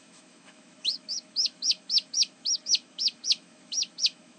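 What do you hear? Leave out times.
A hatching chick peeping from inside its broken-open shell. First a few scattered peeps.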